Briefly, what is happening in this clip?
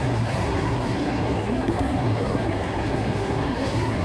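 Ballast hopper cars of a freight train rolling past on steel wheels, a loud, steady noise of wheels on rail.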